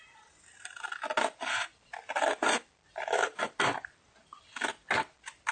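Scissors snipping through a sheet of patterned paper: a run of short, crisp cuts starting about a second in, several a second with brief pauses.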